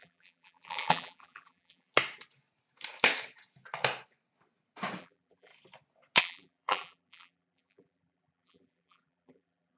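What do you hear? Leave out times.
A sealed hockey-card box being opened by hand: about twenty sharp crackles, rips and snaps of plastic and cardboard packaging, coming irregularly.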